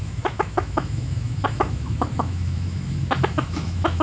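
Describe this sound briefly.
A chicken clucking in short, scattered clucks.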